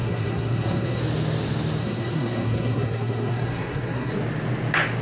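Steady hiss with a low hum from the pan of potato-cauliflower curry simmering on the stove, which cuts off abruptly about three and a half seconds in. Near the end, a single light clink of a steel spoon on a plate.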